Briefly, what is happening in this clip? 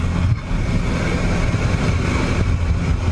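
Light aircraft engine running with rushing wind through the open jump door: a loud, steady low drone under a hiss of slipstream.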